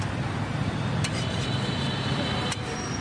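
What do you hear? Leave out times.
Steady low rumble of road traffic, with a few sharp clicks of a metal spatula tapping on a flat griddle.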